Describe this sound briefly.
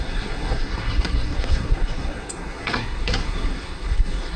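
Narrow-gauge tram running along its track, heard from on board.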